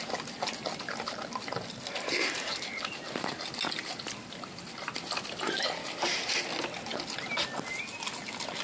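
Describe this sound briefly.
Dog eating a wet meat-and-fruit mix out of a glass dish: continuous wet chewing and smacking, with occasional sharp clicks and knocks.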